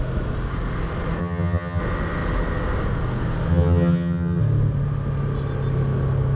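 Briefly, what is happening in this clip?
Yamaha R25 sport bike's parallel-twin engine running at low revs.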